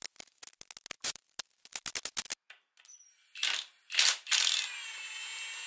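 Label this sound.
ratchet wrench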